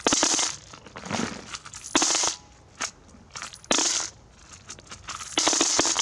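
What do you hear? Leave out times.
Russian ruble coins poured in spurts from a plastic jug into a galvanized metal bucket, landing on a pile of coins with a loud jingling metallic clatter.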